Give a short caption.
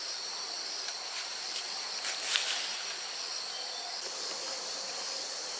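Steady high-pitched chorus of chirring insects.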